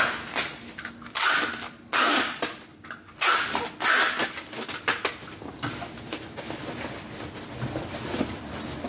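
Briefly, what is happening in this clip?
Bubble wrap rustling and crinkling in short irregular bursts as it is handled and folded around a guitar gig bag.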